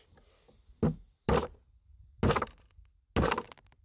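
A mallet striking the rod of a Lee Classic Loader four times, about a second apart, each a sharp knock with a short metallic ring, pressing a new primer into a .45-70 case; another strike comes at the very end.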